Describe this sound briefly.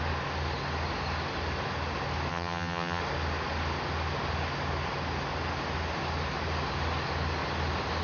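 Diesel train engine idling with a steady low throb that holds unchanged throughout.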